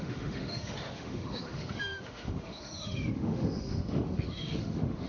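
A large flock of gulls calling while being fed: many short, high calls overlapping, fewer near the middle and thickening again at the end. A low rumble runs underneath, strongest about halfway through.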